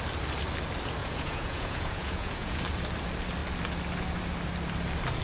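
Outdoor ambience: a steady high-pitched insect trill over a low, steady rumble.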